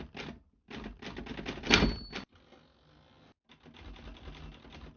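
Typing on an MSI laptop keyboard: quick runs of key clicks for nearly three seconds, a pause, then lighter tapping near the end.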